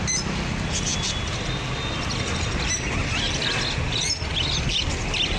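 Caged lovebirds chirping and squawking in many short, high calls, over a steady low rumble of street traffic.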